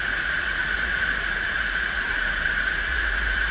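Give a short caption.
Water gushing steadily through the open sluices of a canal lock's upper gates as the chamber fills, a continuous rushing hiss.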